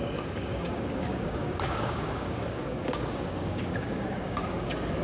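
Badminton rackets striking the shuttlecock during a rally: a few sharp cracks a second or more apart, the loudest a little after one and a half seconds in, over steady low background noise.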